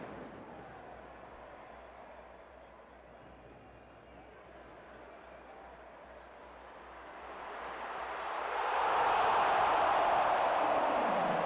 Estádio da Luz Benfica, Portugal - Stadium ambience Benfica - Vitória de Setubal
Soccer match between Sport Lisboa Benfica vs Vítória Futebol Clube
Benfica scores a goal in the final part (1'51'') of the sound.
Recorded from the press tribune
H6 Zoom recorder
XY stereo recording
Lisbon, Portugal, 4 May 2014, ~19:00